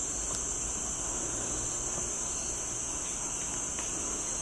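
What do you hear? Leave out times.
Steady high-pitched chorus of rainforest insects, with a few faint clicks.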